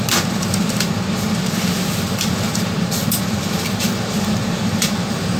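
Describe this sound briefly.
Light clicks and taps of a screwdriver and small metal and plastic parts as a Dell 1545 laptop's cooling fan assembly is unscrewed and worked loose, over a steady low hum.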